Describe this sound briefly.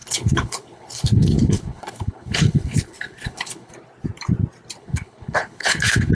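Paper banknotes rustling and flicking in irregular bursts as hands count and sort them.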